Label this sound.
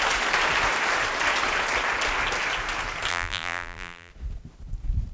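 applause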